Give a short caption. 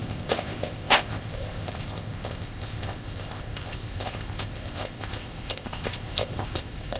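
Hooves of a horse led at a walk on wet pavement: a string of irregular clops.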